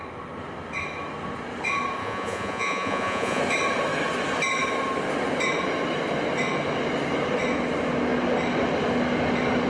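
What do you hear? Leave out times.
An NJ Transit electric commuter train approaching along the tracks and running in alongside the station platform. Its rumble grows steadily louder, with a regular clicking of wheels over the rails that gets stronger as it nears.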